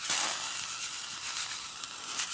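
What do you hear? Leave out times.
Butter-basted trout sizzling on a wire grill grate over a wood fire: a steady hiss with a few faint pops.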